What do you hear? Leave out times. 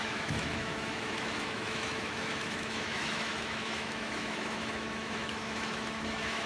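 Automatic horizontal hydraulic waste-paper baler running.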